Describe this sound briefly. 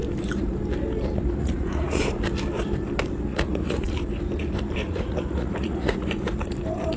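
Close-miked chewing and biting of food, with many small sharp mouth clicks scattered irregularly throughout.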